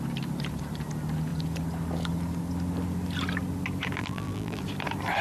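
A person gulping a drink from a plastic bottle, with small clicks and swallowing noises, over a steady low engine hum.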